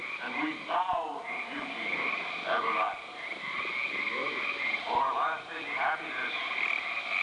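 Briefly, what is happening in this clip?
A chorus of frogs croaking: a steady, high, pulsing trill runs underneath.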